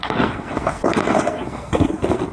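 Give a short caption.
Gunshots on an outdoor shooting range.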